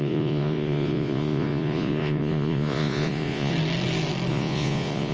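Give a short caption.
Grand Prix racing hydroplanes' engines running at speed around the course: a loud, steady engine drone whose tones shift as the boats pass.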